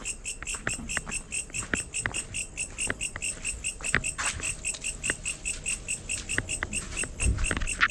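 Night insects chirping in a steady, even pulse of about six chirps a second, with scattered small clicks and knocks.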